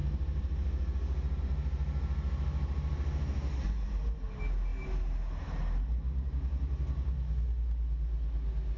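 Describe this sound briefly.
Twin Cummins QSC 600 hp marine diesels driving Hamilton waterjets, heard from inside the wheelhouse while the boat is underway: a steady low rumble.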